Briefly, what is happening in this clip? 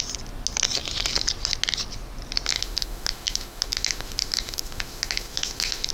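Close-miked hands scratching, tapping and handling product packaging.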